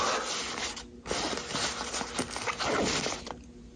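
Fabric backpack rustling and scraping as a hand stuffs a small jar into its zippered front pocket, with zipper sounds.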